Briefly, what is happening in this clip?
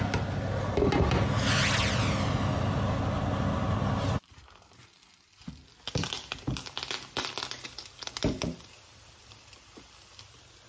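Kitchen sounds of cooking in a pan on a stovetop.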